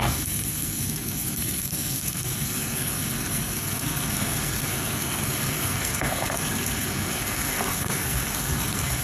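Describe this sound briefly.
Spinach and garlic sizzling in a nonstick frying pan over a steady hiss, with a spatula scraping and tapping against the pan a few times.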